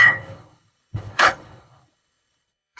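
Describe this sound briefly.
A hen's egg being cracked by hand over a ceramic bowl: about half a dozen short, sharp taps and crunches of eggshell, spaced out with silent gaps.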